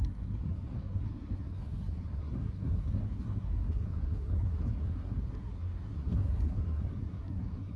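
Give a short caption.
Cabin noise of a Hyundai HB20 1.6 automatic creeping through city traffic on a wet road: a steady low rumble of engine and tyres.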